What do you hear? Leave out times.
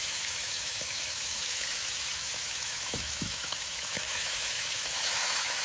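Turmeric-coated squid rings sizzling steadily as they fry in hot oil in a wok.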